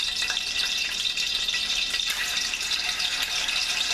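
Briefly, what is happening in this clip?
Blocks of firm tofu frying in hot oil in a stainless steel pan, crackling and spattering as the pieces are laid in by hand.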